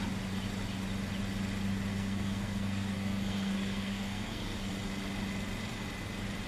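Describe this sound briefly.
2012 Chevrolet Silverado 1500's 5.3-litre V8 idling with the truck standing still.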